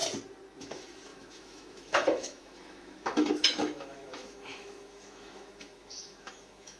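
Scattered knocks and clinks of a stainless-steel mixer-grinder jar and its lid being handled and set onto the grinder's plastic base on a stone countertop.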